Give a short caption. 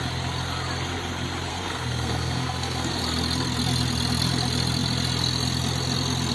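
JCB mini excavator's diesel engine running steadily as the machine walks down off a tipper truck.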